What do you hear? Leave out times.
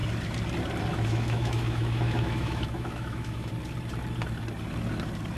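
A boat's engine idling with a steady low drone.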